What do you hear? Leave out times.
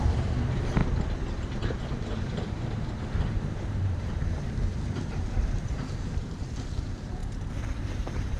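Road traffic.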